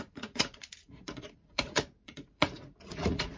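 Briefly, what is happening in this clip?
Clear plastic packaging and a hard plastic toy figure being handled.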